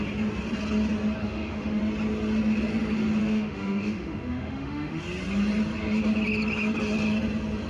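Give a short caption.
Turbocharged Honda K24 four-cylinder in a 1997 Chevy 1500 pickup held at high revs during a burnout, with the noise of spinning, smoking tyres. The revs drop and climb back up again several times.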